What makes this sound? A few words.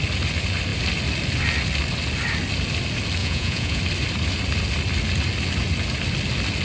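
fountain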